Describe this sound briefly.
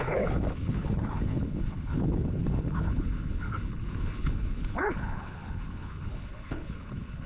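A dog barking.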